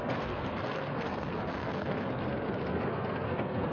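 Steady, loud rumble of a concrete high-rise collapsing in a controlled explosive demolition, with a few sharp cracks from the charges and breaking structure in the first second and a half.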